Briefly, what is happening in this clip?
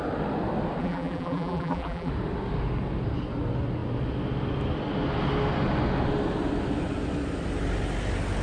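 Road traffic noise: motor vehicle engines running close by on the road, with a steady rushing noise.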